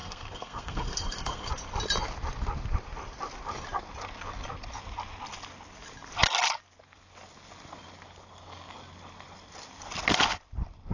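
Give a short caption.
A dog running flat out on a dirt trail with a camera harnessed to its back: the rhythmic thud and rattle of its gait shaking the mount, with rushing noise.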